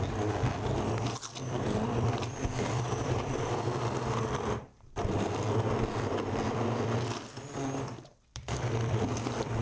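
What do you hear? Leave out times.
Immersion (stick) blender running in a bowl, puréeing a thick mash of citrus fruit, garlic and honey. Its motor runs steadily and loudly, switched off briefly several times and started again.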